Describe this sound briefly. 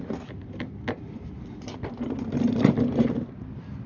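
Handling noise: a camera phone rubbing and scraping against clothing as it is moved about, in several irregular bursts with a few sharp clicks.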